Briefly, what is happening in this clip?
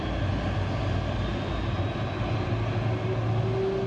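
Jet airliner noise on the apron: a loud, steady turbine whine and rumble.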